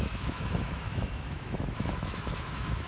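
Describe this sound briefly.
City bus in motion, heard from inside: the engine running under a steady rumble of road and wind noise, with a faint steady whine and a few knocks and rattles.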